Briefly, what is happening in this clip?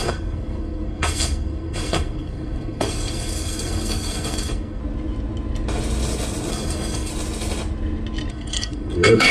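Metal clinks and rattles from a homemade wrench made of a short piece of motorcycle chain on a steel bar as it is worked onto a small bolt.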